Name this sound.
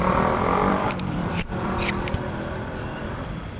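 traffic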